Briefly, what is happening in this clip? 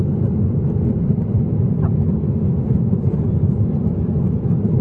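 Inside the cabin of a Boeing 737-800 climbing out after takeoff: its CFM56 engines at climb power and the rush of air over the fuselage. It is a steady low rumble that holds an even level throughout.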